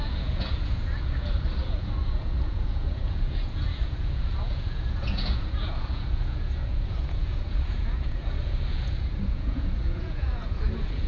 復興里, Magong City - Night in the park
Night in the park